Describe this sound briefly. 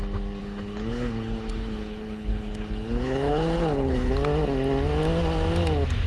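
Can-Am Maverick X3 engine running.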